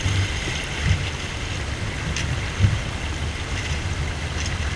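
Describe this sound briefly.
C&C Mirage 24 sailboat under sail: wind buffeting the camera microphone as a low, uneven rumble, with water rushing along the hull as a faint hiss.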